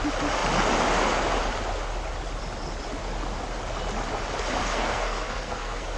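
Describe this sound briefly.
Small sea waves washing onto the shore.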